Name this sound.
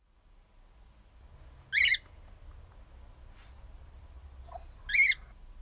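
bird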